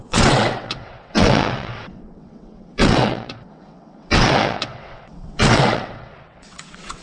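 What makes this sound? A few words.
rifle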